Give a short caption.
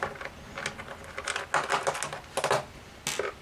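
Irregular small clicks and taps from a precision screwdriver turning screws out of a laptop's plastic bottom case, along with handling of the case.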